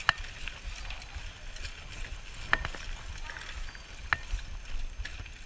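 Bicycle rolling over a dirt and pine-straw trail, heard from a handlebar-mounted camera: a steady low rumble of tyres and wind, with a sharp rattling click from the bike every second or two over bumps.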